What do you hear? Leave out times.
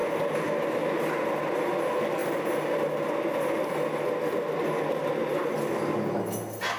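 Casters of a wheeled office chair rolling over a hard tiled floor as it is pushed along with a person's weight on it.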